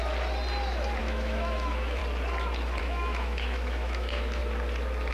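Scattered congregation voices praising aloud, faint and overlapping, over a steady low hum.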